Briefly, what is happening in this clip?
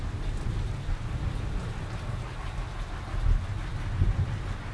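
Thunder rumbling over steady rain.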